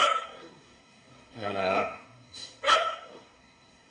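A dog giving a few short, sharp barks: two near the start and another about three seconds in.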